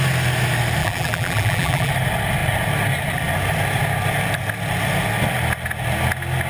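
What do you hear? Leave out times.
Street stock race car's engine at racing speed, heard from inside the car.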